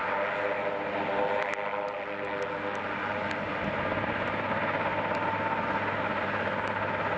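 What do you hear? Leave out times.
Swiss Air Force AS532 Cougar helicopter running on the ground while taxiing: its twin turboshaft engines give a steady turbine whine over the continuous noise of the turning main rotor.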